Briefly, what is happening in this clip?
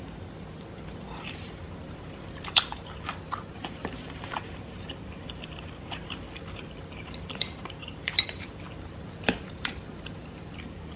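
A person chewing food close to the microphone, with soft mouth sounds and a few sharp little clicks scattered through.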